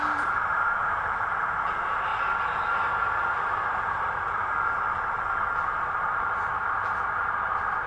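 00 gauge model diesel multiple unit running along the track, a steady mechanical running noise that holds level throughout.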